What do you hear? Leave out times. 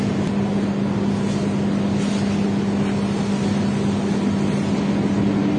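Split air conditioner running: a steady, even low hum at one pitch with a faint steady high tone above it.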